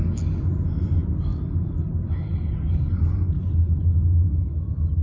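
Low, steady rumble of a moving car's engine and tyres heard inside the cabin, with a short burst of noise just before the end.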